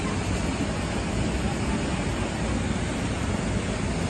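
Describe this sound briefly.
Steady rushing of river water spilling over a low stepped ledge into a pool.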